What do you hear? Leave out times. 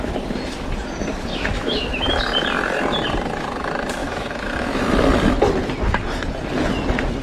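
Mountain bike ridden along a dirt and gravel trail: tyres rolling over the ground, with the bike rattling and a few sharp knocks over bumps, and wind on the microphone.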